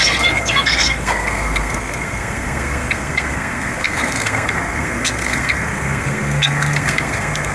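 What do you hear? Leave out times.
Caged society finches making short, scattered chirps and call notes.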